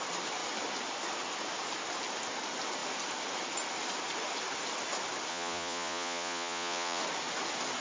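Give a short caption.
Steady heavy rain falling, an even hiss.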